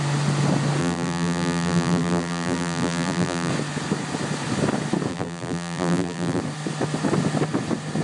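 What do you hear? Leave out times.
Motorboat engine running steadily at towing speed, a constant low hum, with wind buffeting the microphone.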